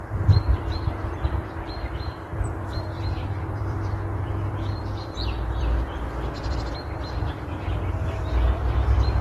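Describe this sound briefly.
Small songbirds chirping in short, high, repeated double notes.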